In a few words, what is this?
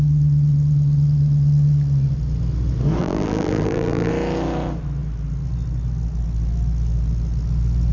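car engine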